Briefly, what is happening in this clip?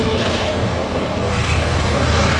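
Diesel engines of two Tasrail locomotives, a ZR and a DQ class, running light engine: a steady low drone with several tones above it, fading as the locomotives move away.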